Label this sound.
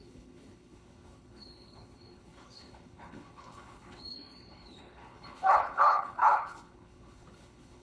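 dog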